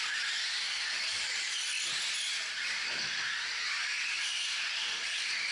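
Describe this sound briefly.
Several 4WD radio-controlled short course trucks racing on a dirt track: a steady high hiss and whine from their electric motors, drivetrains and tyres on the dirt.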